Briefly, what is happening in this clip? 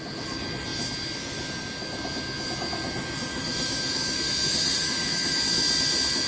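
Railway turntable turning steam locomotive 3526.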